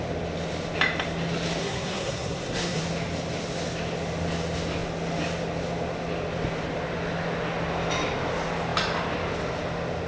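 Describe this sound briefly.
Small eatery's ambience: a steady hum with a few sharp clinks of dishes and utensils.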